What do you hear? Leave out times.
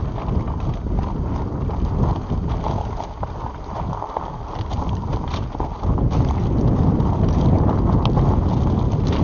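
Fat-tyre tandem bicycle rolling over loose rocks and gravel: the tyres crunch and the bike rattles with many small clicks and knocks, with wind buffeting the microphone.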